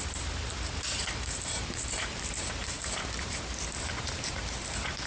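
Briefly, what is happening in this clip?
A cat's tongue licking a ceramic plate: faint, quick, irregular ticks and clicks.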